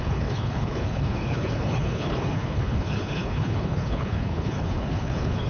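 Steady city street ambience: distant road traffic as a constant low rumble, with a few faint high tones briefly in the middle.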